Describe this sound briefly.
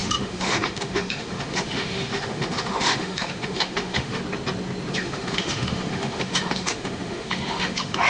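Eating sounds: chewing and mouth noises with many short clicks and smacks at an uneven pace, over a steady low hum.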